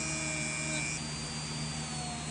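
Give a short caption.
Abrasive blaster hissing steadily as grit is blown onto a paint-stripped die-cast model part.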